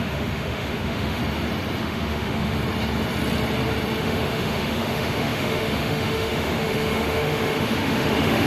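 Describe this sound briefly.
Heavy diesel earthmoving machinery working close by: a crawler bulldozer's engine runs steadily under load as it pushes soil, and a dump truck's engine runs as well.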